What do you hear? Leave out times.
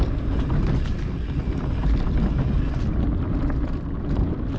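Mountain bike rolling along dirt singletrack: a steady rush of wind on the microphone over tyre noise, with frequent clicks and rattles from the bike over bumps.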